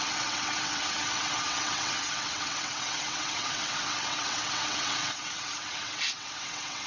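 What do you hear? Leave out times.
Ford 302 V8 crate engine running steadily at a fast idle of about 2,250 RPM for cam break-in, with the whoosh of a very big flex fan.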